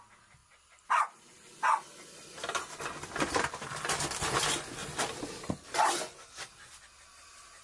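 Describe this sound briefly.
A dog barking in short, sharp single barks at irregular intervals, a warning at a hooded cobra close by.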